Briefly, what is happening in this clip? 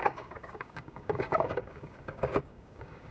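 Paper and cardboard being handled: leaflets and a paper card rustling as they are taken out of cardboard reel boxes, with the boxes knocking and scraping on the tabletop. The sounds come in short, irregular spells of rustling and sharp knocks.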